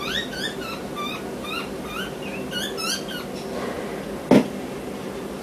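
Butcherbird chirping: a fast run of short rising chirps, several a second, that stops a little over halfway. About four and a half seconds in comes a single sharp knock, louder than the chirps.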